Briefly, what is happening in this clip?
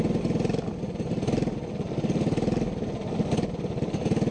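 Racing go-kart engine running steadily, holding a fairly even pitch and level with no clear revving up or down.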